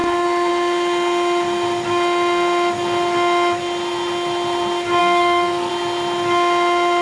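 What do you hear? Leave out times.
CNC router spindle whining at a steady pitch as its bit carves a cylindrical acrylic rod, with a grinding cutting noise beneath. The sound briefly grows louder several times as the cutter moves along the workpiece.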